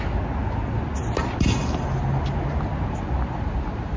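A tennis racket strikes a served ball with a sharp pop. A split second later comes a louder thud with a brief rattle as the ball hits the court's fence.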